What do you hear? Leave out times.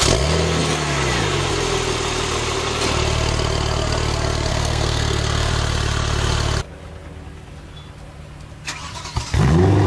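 A string of sports-car engines starting and revving through the exhausts.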